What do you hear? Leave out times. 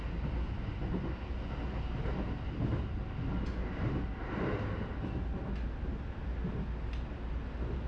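JR East Musashino Line electric commuter train running at speed, heard from inside the carriage.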